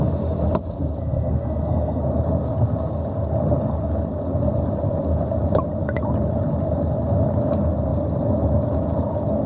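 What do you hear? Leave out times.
Water draining down a plughole through a chrome strainer: a steady gurgling rush, heard from under the water.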